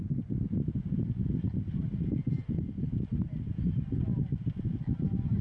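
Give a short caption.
A long draw on a mechanical box-mod vape, with faint crackling throughout, over a loud, steady low rumble inside a car.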